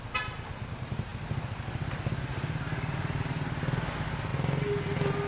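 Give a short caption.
A small engine running steadily with a low rumble.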